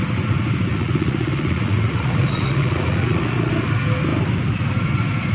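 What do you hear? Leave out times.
Traffic noise from many small motorcycles and a few cars, engines running as they move across the railway tracks. A steady mixed rumble with no single event standing out.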